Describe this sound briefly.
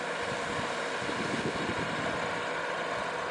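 Tractor engine running steadily.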